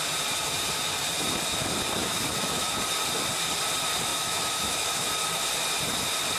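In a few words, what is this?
jet engine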